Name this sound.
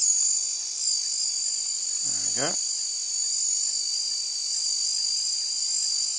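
servo motor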